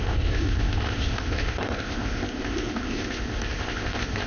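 Rain pattering on an umbrella canopy as a dense stream of small drop taps. There are two louder sharp taps in quick succession about two seconds in.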